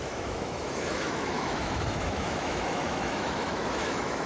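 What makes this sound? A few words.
wind noise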